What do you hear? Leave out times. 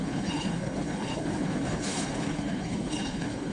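Inside a moving NJ Transit commuter train: a steady, loud low rumble of the wheels on the track, with a few sharp clicks now and then.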